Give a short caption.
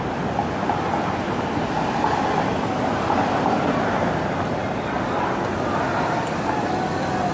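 Steady city street traffic noise.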